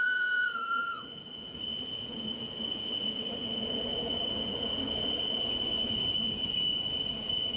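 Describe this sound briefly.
Steel wheels of a Rhaetian Railway metre-gauge train squealing against the rails as the coaches roll through a curve: one steady high-pitched squeal over the rumble of the wheels.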